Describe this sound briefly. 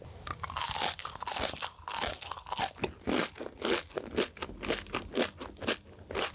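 Close-miked biting and chewing of a fried breaded chicken stick coated in chili flakes: dense, crisp crackling of the fried crust as it breaks up between the teeth.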